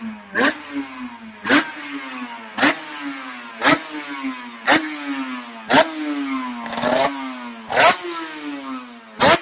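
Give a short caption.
Suter MMX 500 V4 two-stroke race engine, on a stand.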